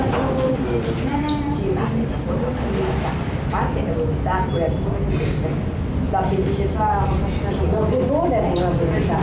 Venise, Italie - Waiting zaporetto
Waiting for vaporetto at Zitelle, Venezia, Zoom H6